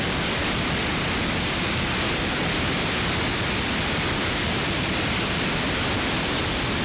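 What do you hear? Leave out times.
Steady, loud rush of wind noise: airflow buffeting a camera mounted on the wing of a light aircraft in flight.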